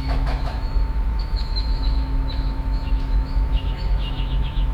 Huangxing Park, Shanghai - in the park
Birdsong, Aircraft flying through, Distant ship whistles, Binaural recording, Zoom H6+ Soundman OKM II ( SoundMap20131122- 2 )